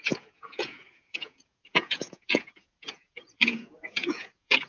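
Boots of a squad of marching cadets striking the ground in step, a quiet even beat of about two footfalls a second.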